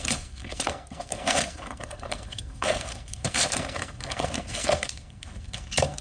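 Plastic coin flips and bags crinkling and clicking in irregular bursts, with a few sharper clicks, as coins in them are picked up one by one and counted.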